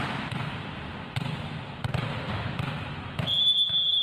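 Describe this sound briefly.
Volleyballs being struck and landing, a string of sharp thuds with players' voices in a large sports hall.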